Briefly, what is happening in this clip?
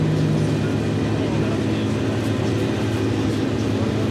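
Ferrari 365 GTB/4 Daytona's 4.4-litre V12 idling steadily.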